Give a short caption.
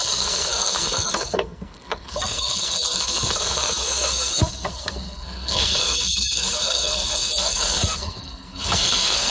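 Air hissing out of a leaking boost pipe joint as the intake is pressurised by mouth through a boost leak tester plug. It comes in four long blows with short pauses between them. The leak is at a boost pipe that does not seal on this connection.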